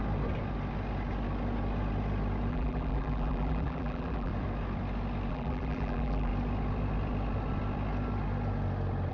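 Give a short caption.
Engine of an old forklift running as it is driven, steady and loud.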